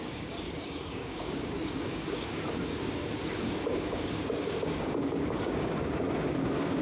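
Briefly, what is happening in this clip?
Electric locomotive hauling a passenger train along the station platform, its rumble building as the locomotive comes level.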